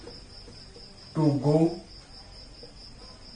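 A steady, high-pitched insect trill: one continuous, finely pulsing note that goes on unbroken, with a man's voice briefly over it near the middle.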